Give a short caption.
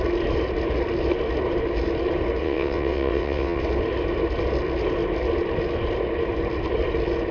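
Steady wind rush and tyre noise of a road bike riding at speed, picked up by a handlebar-mounted action camera, with an even drone in it and no breaks.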